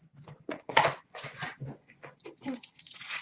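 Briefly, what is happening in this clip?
Wrappers of 2016-17 Upper Deck SP Authentic hockey card packs being torn open and crinkled, with paper and cards rustling, in irregular bursts of tearing and crackling.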